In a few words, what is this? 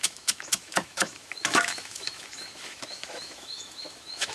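hand tool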